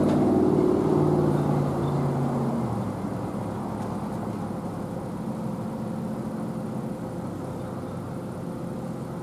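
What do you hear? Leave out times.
Road traffic.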